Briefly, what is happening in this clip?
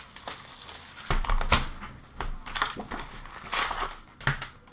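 A cardboard hobby box of Upper Deck hockey cards being torn open by hand, with the wrapped packs crinkling as they are pulled out and stacked, in irregular bursts of tearing and rustling with a few soft thumps.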